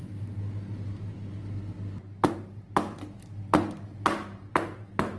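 A batter-filled metal loaf tin knocked repeatedly on the kitchen counter: about eight sharp knocks, roughly two a second, starting a couple of seconds in, to settle the batter and knock out air bubbles. A low steady hum runs underneath.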